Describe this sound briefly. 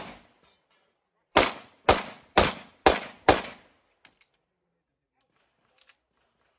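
STI Edge semi-automatic pistol fired in quick strings.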